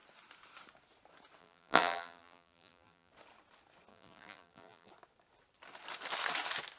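A cardboard shipping box being opened by hand: a sharp knock about one and a half seconds in, light rustling of the flaps, then packing paper crinkling for about a second near the end.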